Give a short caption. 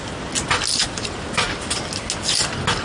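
Dry, papery red-onion skin crackling and tearing as it is peeled and cut with a large curved knife, in irregular scattered snaps and rustles.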